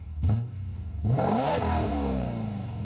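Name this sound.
car engine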